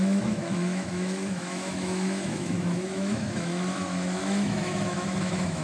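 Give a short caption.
Turbocharged, rear-wheel-drive VW Gol doing a long burnout: the engine is held high in the revs, its pitch rising and dipping over and over as the throttle is worked, over the noise of the spinning rear tyres.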